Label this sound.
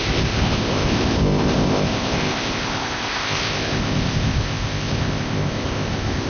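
ocean waves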